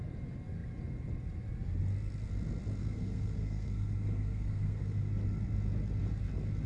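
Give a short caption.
Brand-new Mercury 15 hp Pro Kicker four-stroke outboard running while still being broken in, pushing the boat along at low throttle.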